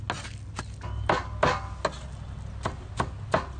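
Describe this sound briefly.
Heavy cleaver mincing fermented fish on a round wooden chopping block.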